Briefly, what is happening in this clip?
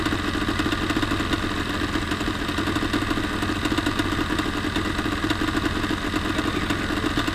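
Yamaha Banshee two-stroke twin engine of a racing lawnmower idling steadily.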